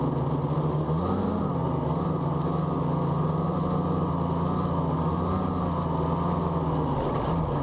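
Blade 350 QX quadcopter's electric motors and propellers buzzing, heard from on board the craft, with the pitch wavering as the throttle changes. The pitch dips a little near the end as it comes down to the grass.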